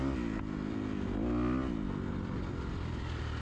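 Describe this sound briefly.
Engine running, its pitch rising and falling again and again as it revs up and eases off, over a steady low drone.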